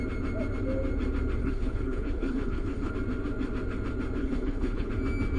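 Miniature railway engine running steadily: a continuous low rumble with a fast flutter, growing a little louder near the end.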